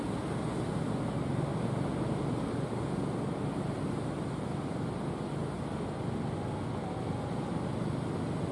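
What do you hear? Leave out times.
Ocean surf breaking and washing up the beach in a steady rush.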